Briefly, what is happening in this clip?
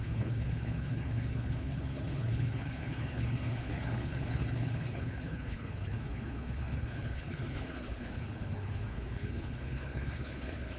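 A Ford Super Duty pickup's engine runs with a steady low rumble while its front-mounted Badland 12,000 lb electric winch reels in cable, hauling the truck and its loaded firewood trailer out of soft ground. A faint whine wavers up and down under the rumble.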